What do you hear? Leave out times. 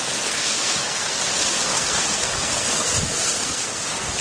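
Sea surf washing steadily over shoreline rocks, a continuous rush of water, with wind gusting on the microphone.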